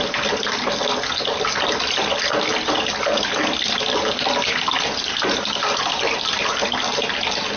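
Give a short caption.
Water running steadily from a bathtub tap and splashing into a glass bowl.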